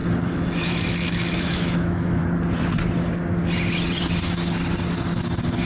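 A boat motor running steadily, giving a constant low hum over a rushing noise, with one short knock about two and a half seconds in.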